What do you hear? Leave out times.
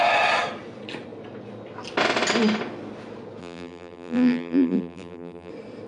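Eating sounds: bites and chewing of crispy fried chicken, with short low 'mmm' hums of enjoyment.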